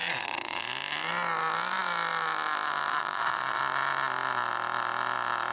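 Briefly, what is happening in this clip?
K&B vintage nitro RC outboard engine running loud, its speed wavering up and down.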